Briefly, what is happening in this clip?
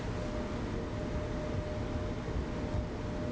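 Room tone: a steady low rumble and hiss with a faint steady hum, and no distinct events.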